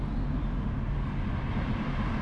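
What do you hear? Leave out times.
Steady low rumble of a vehicle in motion.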